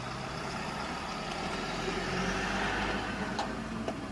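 Road traffic heard from inside a car: engine and tyre noise swell as vehicles pass close alongside, over a low steady engine hum. Two short clicks near the end.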